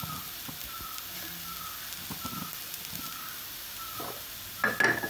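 Onions and green chillies sizzling faintly in a cast iron kadai, then a wooden spatula knocking sharply against the pan three or four times near the end.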